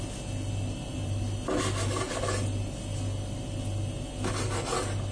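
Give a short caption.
Kitchen knife slicing a rolled, filled pastry-dough log into pieces on a wooden board.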